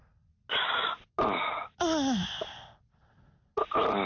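A person gasping and moaning in mock sexual pleasure: three breathy moans in a row, the last one longer and falling in pitch, partly heard through a narrow telephone line. Speech starts just before the end.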